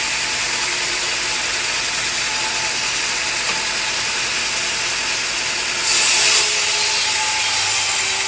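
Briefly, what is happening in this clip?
Sawmill band saw cutting teak timber: a steady mechanical running noise of the blade feeding through the wood.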